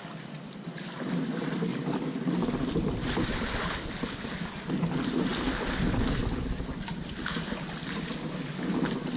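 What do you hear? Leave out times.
Kayak paddling.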